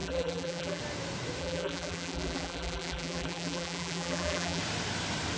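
Rushing water of the Traun river at the Traunfall waterfall: a loud, steady rush of noise that grows a little louder about four seconds in.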